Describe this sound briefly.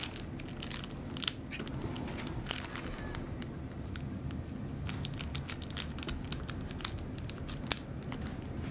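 Baking parchment (oven sheet) crinkling and crackling as fingers fold and press creases into an origami balloon, in clusters of sharp crackles with quieter spells between.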